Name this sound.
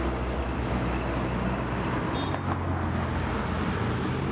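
car traffic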